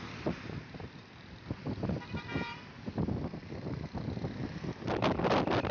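Wind buffeting the microphone over the road and engine noise of a moving vehicle, with a short vehicle horn toot about two seconds in. A loud gust of wind noise comes near the end.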